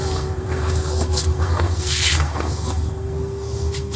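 Hairbrush pulled through long hair in a few short strokes, over a steady low hum.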